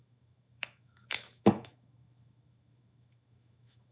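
Three short sharp clicks and knocks of painting supplies being handled and set down on a table, the last the loudest, over a faint steady low hum.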